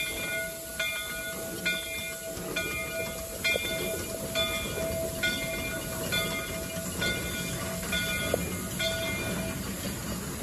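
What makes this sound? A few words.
bell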